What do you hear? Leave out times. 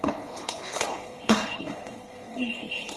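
Cardboard boxes being picked at and opened by hand: scattered clicks, scrapes and a few short tearing rustles as fingers work at the taped flaps. A faint steady hum runs underneath.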